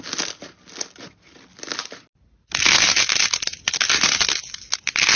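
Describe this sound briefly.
Hands squeezing and pressing slime, a dense crackling and crinkling.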